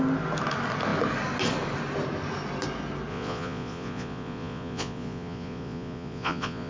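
Thick muskmelon juice being poured into a glass: a soft, fading liquid pour with a few light clicks, over a low steady hum.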